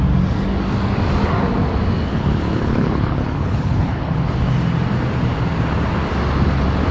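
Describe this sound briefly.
City road traffic noise: a continuous low rumble of vehicle engines and tyres, swelling now and then as vehicles pass.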